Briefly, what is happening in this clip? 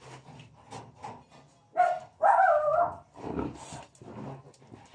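Dog barking.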